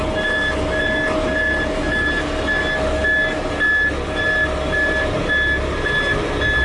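Backup alarm of a Sakai SV521DF single-drum vibratory road roller beeping steadily, about twice a second, over the low, even rumble of the roller's diesel engine.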